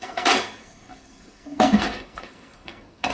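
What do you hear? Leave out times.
A metal pressure cooker lid being fitted onto the cooker and twisted shut.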